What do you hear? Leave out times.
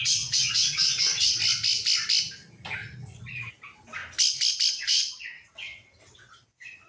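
Ciblek sawah, a small prinia, calling: a few soft chirps.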